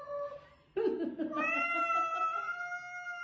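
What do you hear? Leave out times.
A cat yowling at another cat in a standoff.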